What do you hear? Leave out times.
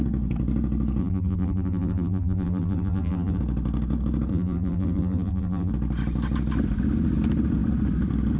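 Can-Am Renegade XMR quad's V-twin engine running under way.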